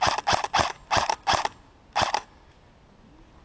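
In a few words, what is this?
airsoft gun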